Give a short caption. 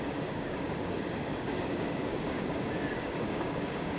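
Freight train of covered hopper cars rolling past at steady speed: steel wheels running over the rails with a continuous, even noise.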